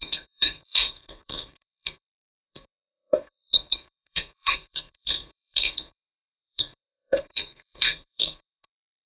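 Close-up eating sounds of spicy instant noodles being chewed and picked up with chopsticks from a bowl: short, irregular clicks, a few each second, with silence between them.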